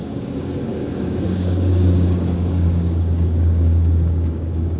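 Motor vehicle engine and road noise: a low, steady hum that swells about one and a half seconds in and holds.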